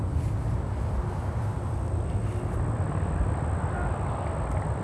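Outdoor ambience: a steady low rumble and hiss under a thin, steady high whine, with faint insect chirping.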